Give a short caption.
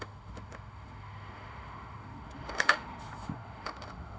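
Plastic pipe fittings being screwed together by hand: light rubbing and scattered small clicks.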